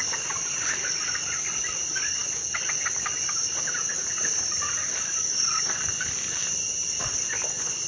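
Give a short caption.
A flock of broiler chickens giving many short, scattered peeps and soft clucks, over a steady high-pitched drone of insects.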